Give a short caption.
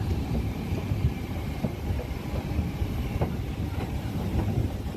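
Steady apron noise around a parked Boeing 737-800: a low rumble with a whine of several held tones, typical of the aircraft's auxiliary power unit and ground equipment running.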